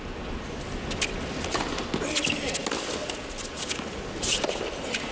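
A tennis rally on a hard court: a ball struck by rackets, several sharp hits with the clearest about one and a half, two and a half and four and a half seconds in, over a steady crowd hum.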